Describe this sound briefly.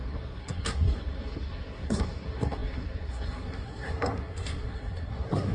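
Irregular knocks and clicks from fence-building work, about nine sharp strikes spaced unevenly over a low steady background.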